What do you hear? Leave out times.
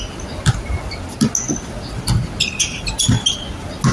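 Basketball shoes squeaking in quick, high chirps on the court surface as players cut and stop.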